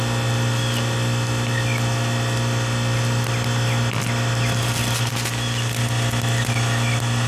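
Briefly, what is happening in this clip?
American Standard heat pump's compressor running with a steady low hum during a defrost cycle, with a broad rushing noise and occasional faint ticks over it.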